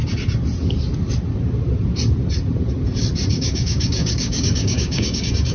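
Black felt-tip marker tapping dots onto paper: a few scattered taps, then a quick run of small taps, several a second, from about halfway in, over a steady low background hum.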